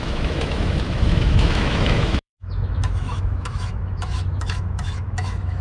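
Steady rushing ride noise from a bicycle moving along a path. After a sudden cut about two and a half seconds in, a spoon scrapes and clinks against a metal camping pot in quick, irregular strokes.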